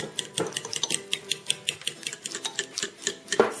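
A spoon beating garlic yogurt in a glass bowl, clinking against the glass in a quick steady rhythm of about four or five strokes a second, with one louder knock near the end.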